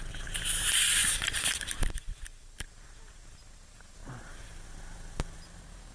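Rustling and handling noise close to a body-worn camera's microphone, with scattered clicks, a loud thump about one and a half seconds in and another click later, over a steady low rumble.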